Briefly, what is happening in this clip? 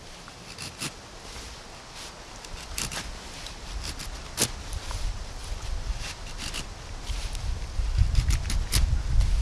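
A Scandi-ground bushcraft knife shaving long curls off a wooden stick in repeated short scraping strokes: a feather stick being carved.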